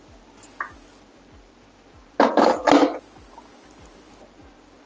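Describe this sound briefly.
Light clicks and handling sounds of a glass and a milk frother on a counter.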